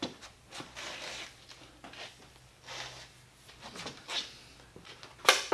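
Small metal tools being handled on a metal planer's table: light scrapes and clicks as a surface gauge is picked up, with one sharp metallic clink near the end.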